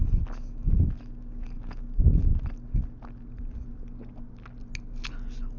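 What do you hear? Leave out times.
Close-miked biting and chewing of a Korean corn dog, in irregular mouthfuls.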